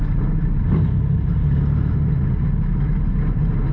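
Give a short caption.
Dirt-track race car's engine, heard from inside the cockpit, running loud and steady.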